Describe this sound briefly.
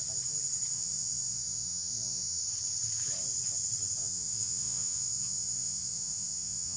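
Steady, high-pitched chirring of an insect chorus.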